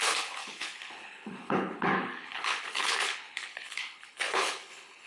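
Clear plastic shrink wrap being peeled and crumpled off a cardboard phone box, crinkling and crackling in a run of short bursts.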